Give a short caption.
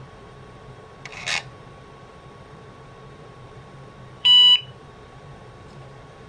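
IBM PS/2 Model 30 booting.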